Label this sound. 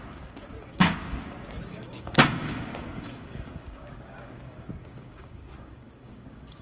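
drum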